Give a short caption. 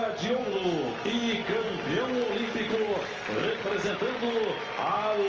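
Speech throughout: a voice talking without pause, with no other distinct sound standing out.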